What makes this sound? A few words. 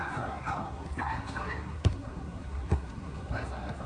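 football kick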